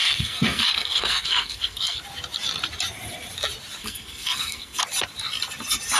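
Handling noise of a knife in a tooled leather sheath: rustling and scraping of leather as the knife is gripped and drawn partway out, with a few short sharp clicks scattered through.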